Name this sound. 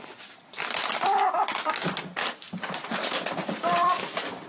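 chicken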